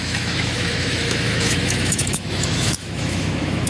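Metal handcuffs clinking and clicking as they are put on a man's wrists behind his back, with a few sharp clicks in the second half. A steady background noise runs underneath.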